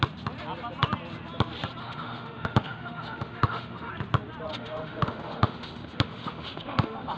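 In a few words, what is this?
basketball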